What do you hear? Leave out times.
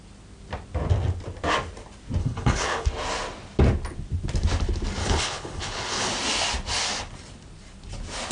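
Stiff vegetable-tanned leather pieces being handled and moved about.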